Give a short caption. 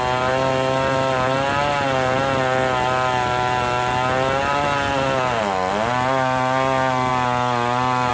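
Craftsman two-stroke chainsaw with a homemade dual-port muffler of square steel tubing, running at high revs while cutting through a log.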